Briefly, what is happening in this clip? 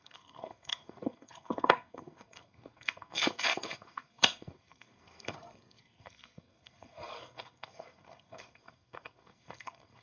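Chewing a mouthful of basmati rice and mutton curry eaten by hand: wet mouth sounds made of many short clicks and smacks, with a few louder bursts.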